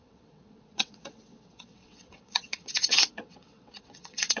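Stiff paper pull-tab lottery cards being handled, crisp crackling and rustling in short bursts: once about half a second in, then a longer cluster in the middle and another shortly before the end.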